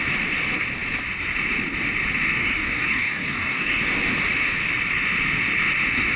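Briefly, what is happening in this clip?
Snowboard sliding and carving down a groomed run of chunky snow: a continuous scraping rush of the board on the snow mixed with wind on the camera microphone, swelling and easing with the turns.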